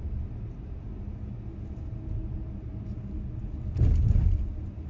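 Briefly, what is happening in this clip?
Car driving along a city street: steady low road and engine rumble.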